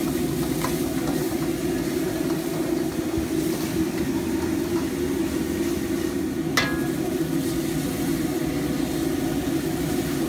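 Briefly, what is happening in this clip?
Porridge frying in a carbon-steel wok over a gas wok burner, stirred and scraped with a metal ladle.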